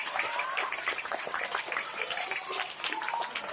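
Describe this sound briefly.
Audience applauding: many hands clapping at once, with voices faintly mixed in.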